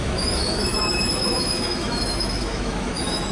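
Bucharest Metro train pulling into the station with a low rumble and a high metallic squeal in several steady tones. The squeal starts about half a second in and fades out at about three and a half seconds.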